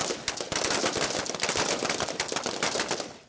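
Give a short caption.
Rifles firing along a firing line.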